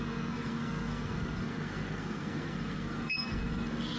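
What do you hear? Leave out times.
Steady hum from a running CO2 laser cutter with its water chiller and exhaust fan.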